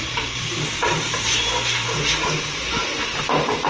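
A spatula stirring and scraping thick tomato sauce around a non-stick frying pan, over a low sizzle. A few sharper knocks come near the end.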